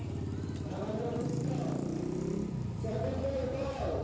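A motor engine running close by, its low pitch rising and then falling back around the middle, with people's voices over it.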